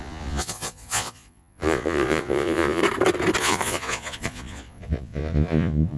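A car tyre rolling slowly over objects on asphalt and crushing them, heard as a run of sharp cracks, crunches and scraping. The sound starts abruptly after a brief silence and breaks off and starts again at cuts, about one and a half seconds in and near the end.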